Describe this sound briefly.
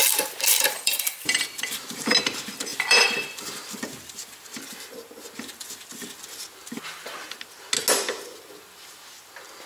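Hand ratchet wrench being worked in quick strokes.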